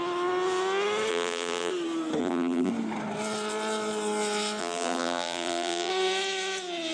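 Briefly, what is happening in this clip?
Micro sprint car's engine lapping, loud throughout. Its pitch climbs as it accelerates.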